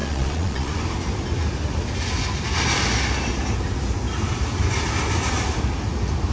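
Freight cars of a long CSX train rolling past: a steady low rumble of steel wheels on rail. A higher rushing sound swells and fades about two and a half seconds in, and again near the end.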